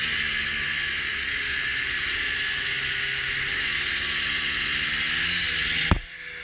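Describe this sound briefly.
Snowmobile running at a steady cruise, its engine under a loud hiss of track and snow.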